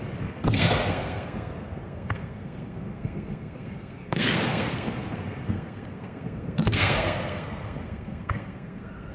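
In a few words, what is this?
fireworks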